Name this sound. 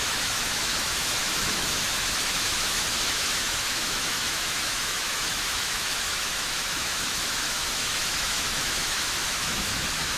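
rain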